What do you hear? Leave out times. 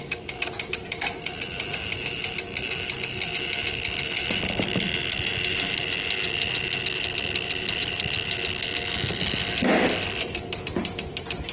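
Brass chiming clock movement running on a test stand.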